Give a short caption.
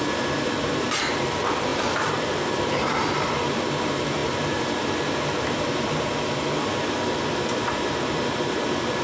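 Gas furnace running with its burners firing, a steady rushing hum with a faint steady whine, while it burns too little gas (high oxygen, low CO2 in the flue). About eight light clicks and taps come from work at the gas valve as its gas pressure is adjusted.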